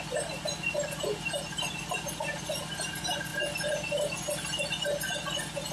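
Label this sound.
band saw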